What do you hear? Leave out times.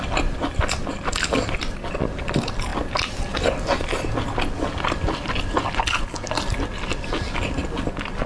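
Close-miked biting and chewing of spicy beef rib meat: a dense, continuous run of sharp clicks.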